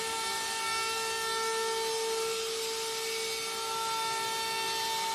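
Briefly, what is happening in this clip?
Multi-spindle CNC router cutting round holes in an aluminum composite panel: a loud, steady high whine from the spindles over a hiss of cutting noise.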